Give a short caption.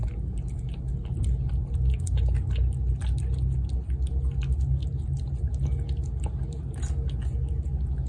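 Feral tabby cat eating chunks of wet cat food off a plate, chewing and biting in many small irregular clicks.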